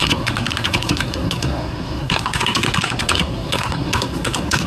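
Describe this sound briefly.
Fast typing on an RKG68 (RK68) 65% mechanical keyboard with stock RK brown tactile switches, the keys bottoming out: a quick, uneven clatter of keystrokes with a few brief pauses.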